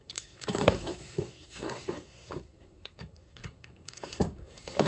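Hard plastic parts of a Transformers action figure clicking and tapping as its guns are handled and pegged onto it. A few scattered clicks come in the first second or so and again near the end, with a quieter stretch between.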